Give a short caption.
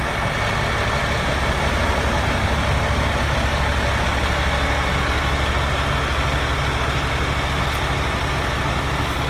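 Heavy rotator tow truck's diesel engine running steadily at a low, even hum while its boom winch lifts the overturned trailer.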